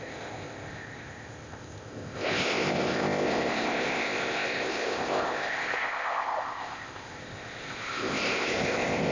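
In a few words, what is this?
sea waves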